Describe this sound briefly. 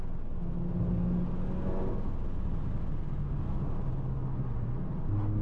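Turbocharged 2.0-litre four-cylinder engine of a heavily tuned Mk7 Golf GTI, accelerating hard: its pitch climbs in several pulls through the gears, with a short sharp crack at three of the changes.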